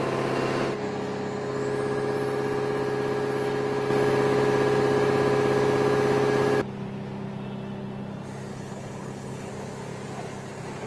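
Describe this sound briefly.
Steady mechanical hum of tractor engines and powertrains running on factory test benches.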